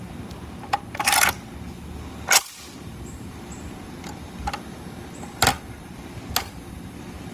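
Metallic clicks and clacks of a Polish AK-47's wire folding stock being swung and latched. A short rattle comes first, then the loudest sharp clack about two and a half seconds in, and two more sharp clicks around five and a half and six and a half seconds in.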